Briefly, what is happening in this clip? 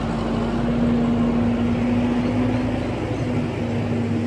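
Hydraulic excavator's diesel engine running steadily with a constant hum.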